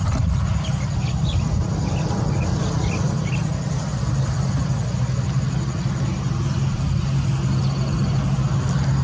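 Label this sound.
engine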